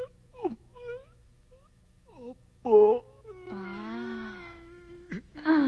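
A person's voice making short cries and then one long drawn-out wail, the loudest cry about two and a half seconds in.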